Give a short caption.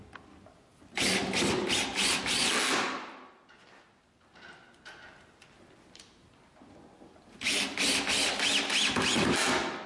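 DeWalt cordless drill driving two pocket-hole screws into a pine frame.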